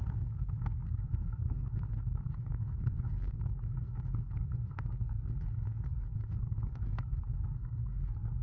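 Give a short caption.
Steady low rumble of wind buffeting a moving camera's microphone, with scattered faint clicks.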